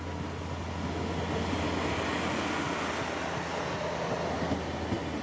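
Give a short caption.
DB class 640 LINT 27 single-car diesel railcar pulling into the station.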